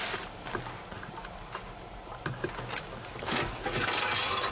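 Hands tucking an electrical wire under a floor mat: rustling and scattered light clicks and taps, loudest about three and a half seconds in.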